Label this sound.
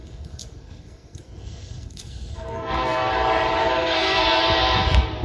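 train horn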